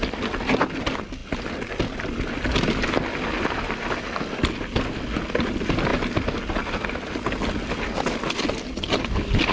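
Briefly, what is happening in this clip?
Mountain bike riding down a rocky trail: tyres crunching over loose rock, with the bike rattling and knocking over the rough ground and a steady low rumble throughout.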